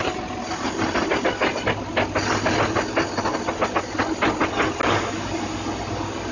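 Shielded metal arc (stick) welding: the electrode's arc sizzling steadily with a fast, irregular crackle of pops, settling to a smoother hiss about five seconds in.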